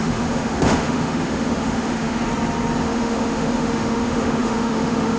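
A machine hums steadily, with one sharp click about a second in.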